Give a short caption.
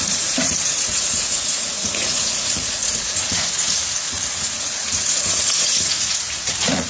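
Battered chicken feet deep-frying in hot oil, a steady sizzle with fine crackling as they finish crispy and golden brown.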